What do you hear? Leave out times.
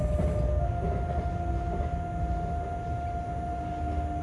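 Locomotive cab interior on the move: a steady rumble of wheels on rail.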